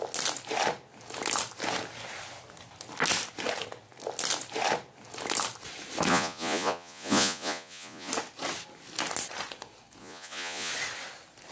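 Hands kneading and squeezing a glittery slime: irregular sticky pops and crackles as air pockets in the slime burst, one or two a second.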